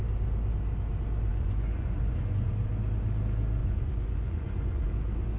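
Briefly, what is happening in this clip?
Valtra tractor's diesel engine running steadily while packing a silage clamp, heard from inside the cab.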